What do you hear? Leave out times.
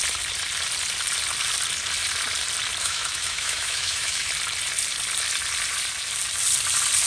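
Chicken pieces sizzling and frying in hot oil in a wide, shallow metal pan over a wood fire, a steady loud hiss. There are occasional scrapes and taps as a knife and a wooden spatula turn the pieces.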